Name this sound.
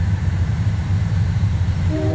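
train horn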